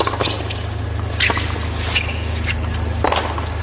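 Tennis ball being struck by rackets and bouncing on a hard court during a rally: a series of short, sharp pocks about a second apart, the loudest a little over three seconds in, over a steady murmur of stadium background.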